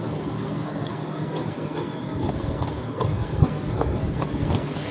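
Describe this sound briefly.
Tailor's shears cutting through cloth on a cutting table: a run of small clicking snips as the blades close.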